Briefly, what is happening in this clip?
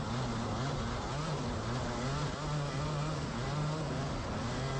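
Two Rotax Max 125 cc two-stroke kart engines running together.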